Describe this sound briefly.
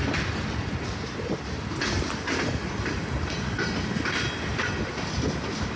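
Freight train cars rolling past on the track: a steady low rumble of steel wheels with clickety-clack over the rail joints and many sharp metallic clicks and clanks.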